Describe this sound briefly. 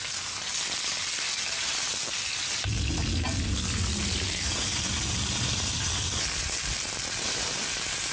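Steak searing in hot oil in a cast-iron skillet.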